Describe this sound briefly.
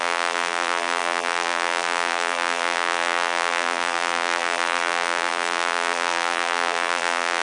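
Steady rain falling: an even hiss that stays the same throughout.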